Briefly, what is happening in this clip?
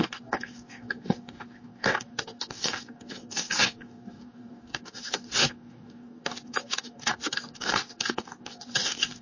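The wrapper of a sealed Ultimate Memorabilia hockey card pack being worked and torn open by hand, crinkling and crackling in irregular bursts.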